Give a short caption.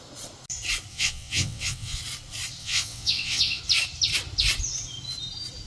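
Paintbrush bristles scrubbing the metal valve plate and cylinder of a small air compressor pump in quick short strokes, faint and scratchy. A few faint bird chirps.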